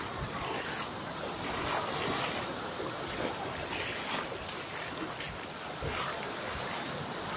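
Small waves washing in the shallows of a surf beach, a steady wash with wind buffeting the phone's microphone.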